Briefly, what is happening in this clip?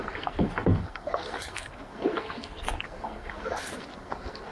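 Kayak paddle dipping into the sea stroke after stroke: faint, irregular splashes and drips of water over a low wash of lapping water.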